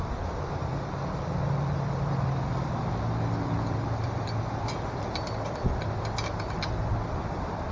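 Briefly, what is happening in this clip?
Outdoor ambience: a steady background rumble of distant road traffic.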